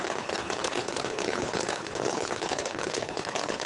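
Fireworks going off in a dense, rapid crackle, many small pops and bangs a second.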